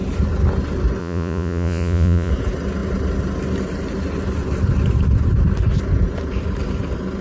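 Wind rumbling on the microphone, gusting harder around the middle, over a steady low engine hum.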